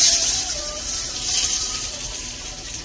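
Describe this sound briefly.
Hot cast iron skillet with leftover oil sizzling and hissing off-camera.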